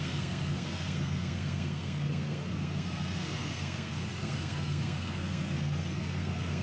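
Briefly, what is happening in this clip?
Steady low hum of running workshop machinery, with soft scraping and crinkling now and then as a utility knife trims clear plastic film along the edge of the felt table cloth.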